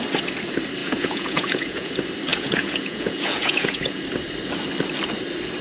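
Freshwater prawns (cherabin) being swished by hand in a plastic tub of water to wash them, with irregular small splashes and clicks.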